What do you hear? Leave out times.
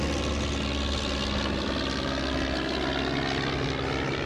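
De Havilland Tiger Moth biplanes flying past, their four-cylinder Gipsy Major engines and propellers droning steadily. The engine note slowly shifts in pitch as they pass.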